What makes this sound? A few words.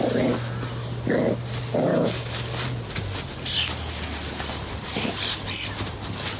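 dog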